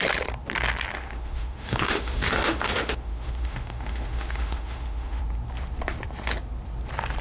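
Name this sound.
food handling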